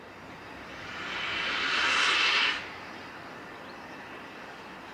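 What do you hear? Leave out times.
Steam being let off by a standing steam locomotive.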